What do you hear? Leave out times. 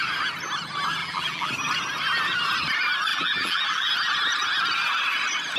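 A large flock of gulls calling, with many short cries overlapping at once.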